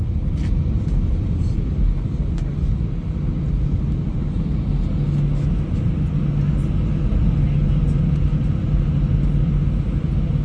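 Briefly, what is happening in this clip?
Airbus A320 cabin noise while taxiing: a steady low rumble from the idling jet engines and rolling gear.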